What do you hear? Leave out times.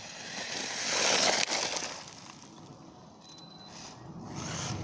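Electric short course RC truck (Maverick Strada) driving over loose gravel and concrete.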